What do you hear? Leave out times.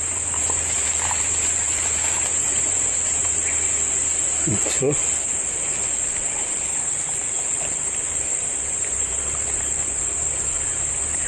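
Steady high-pitched drone of insects.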